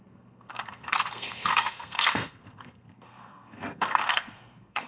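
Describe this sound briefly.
Irregular clicks, taps and rustling from objects being handled close to the microphone.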